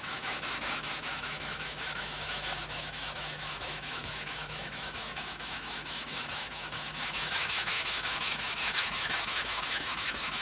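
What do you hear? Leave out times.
Hand sanding a sealer-coated timber panel with 360-grit no-fill paper on a soft sanding block: quick back-and-forth rasping strokes, flatting the nitrocellulose sanding sealer ready for the top coat.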